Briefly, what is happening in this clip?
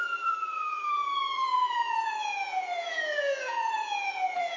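Siren wail, most likely a recording played through a laptop speaker.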